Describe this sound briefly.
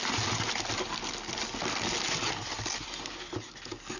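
A cardboard shipping box and its paper packing being handled: paper rustling and cardboard flaps rubbing, with sharp knocks of cardboard now and then.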